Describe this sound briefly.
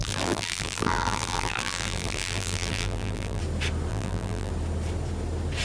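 Hands sliding and rubbing sheets of patterned scrapbook cardstock across a cutting mat, smoothing them flat.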